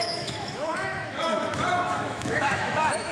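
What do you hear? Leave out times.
Sound of a basketball game in a gym: players' and spectators' voices calling and shouting over one another, with sneakers squeaking and the ball bouncing on the hardwood court, all echoing in the hall.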